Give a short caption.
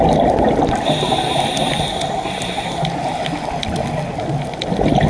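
Scuba diver breathing through a regulator underwater.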